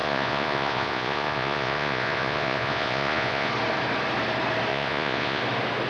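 Several Southern Pacific diesel-electric locomotives passing close by, a steady loud rumble of engines and wheels on rail with a faint steady whine running through it.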